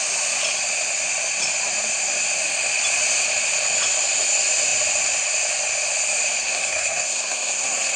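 Steady high hiss of steam venting from a 15-inch-gauge Romney, Hythe & Dymchurch Railway steam locomotive.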